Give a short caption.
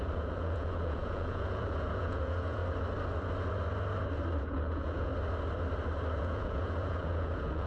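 Dirt-track race car engine running hard under racing load, heard from inside the open cockpit, loud and steady with a few brief dips in its note.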